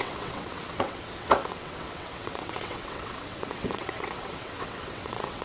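Tabby cat purring steadily while chattering, with short, irregular clicky chatters over the purr; the loudest comes about one and a half seconds in.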